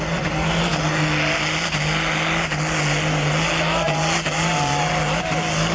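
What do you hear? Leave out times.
Modified pulling tractor's engine running flat out under full load as it drags the weight sled, front wheels in the air and black smoke pouring from the stack.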